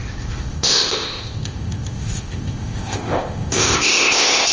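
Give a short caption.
A hammer tapping on a stuck engine part to free it. A few single knocks come first.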